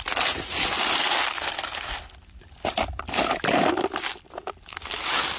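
Dry fallen leaves crunching and crackling underfoot as someone steps through a thick layer of them, in uneven bursts with a short pause about two seconds in.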